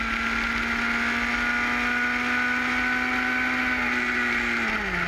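Sport motorcycle engine running at steady revs while riding, with wind and road noise. Near the end the engine note dips briefly and comes back up.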